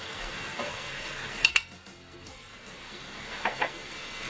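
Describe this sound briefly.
Chicken, potatoes and carrots sizzling in a metal pan.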